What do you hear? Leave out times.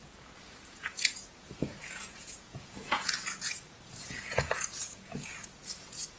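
Hands kneading and squeezing a moist, grainy wheat-and-semolina kibbeh dough.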